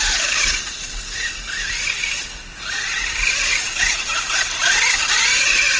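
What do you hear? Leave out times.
Brushed electric motor of a 1/10 FS Racing Marauder RC truck on 3S, whining up and down in rising and falling glides as it is throttled on and off, with a hiss of tyres churning through dry leaves. The motor is labouring with leaves clogging the wheels and is running hot.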